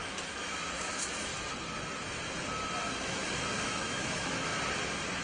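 Fire trucks' engines and pumps running steadily, with a high beep repeating about once a second over the din.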